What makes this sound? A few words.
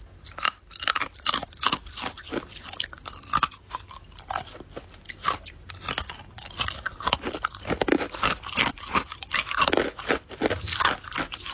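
ice chewing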